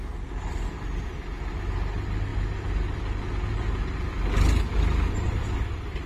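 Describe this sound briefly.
Diesel tractor engines running.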